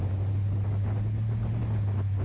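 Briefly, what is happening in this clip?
Chevrolet Suburban driving through fresh snow, heard from low on the vehicle's side: a steady low drone from the engine and tyres, with snow spraying off the tyres and wind on the microphone.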